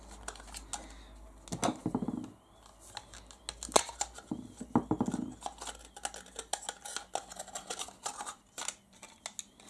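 Irregular clicks, taps and scrapes of a small plastic radio-control case and its circuit board being handled and worked apart with a screwdriver.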